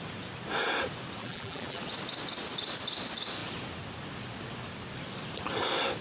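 Breath blown into a smouldering jute-rope tinder bundle to coax the ember to flame, in two short puffs: one about a second in and one near the end. Between them a bird gives a rapid high trill lasting about two seconds.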